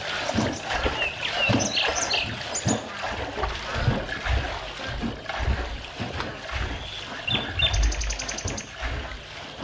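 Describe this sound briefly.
Outdoor ambience: birds chirping now and then, a few short high calls, over a steady rustling noise with irregular low rumbling.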